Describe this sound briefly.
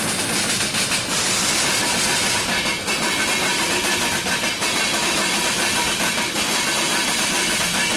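GE ES44AC diesel locomotives passing under power with a deep engine drone.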